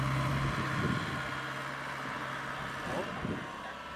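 A farm machine's engine running steadily at idle, its steady hum fading out about three seconds in.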